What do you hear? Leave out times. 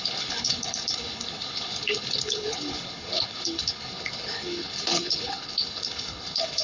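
Banana-blossom patties deep-frying in a wok of oil, the oil faintly crackling with many small scattered pops.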